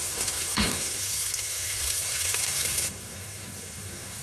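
Chopped onion and garlic sizzling in hot oil in a pot, a steady crackling hiss with one sharp knock about a second in. The sizzle turns quieter after about three seconds.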